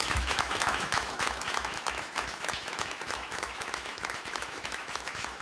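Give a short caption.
A roomful of people applauding.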